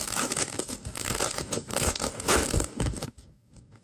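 Foil trading-card pack wrapper being torn open and crinkled by hand, an irregular crackling with a few sharper tearing bursts. It stops abruptly a little after three seconds in.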